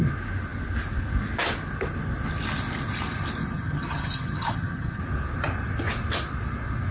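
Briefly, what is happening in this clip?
Water poured from a plastic bowl into a stainless steel pot of bean pods, trickling and dripping faintly.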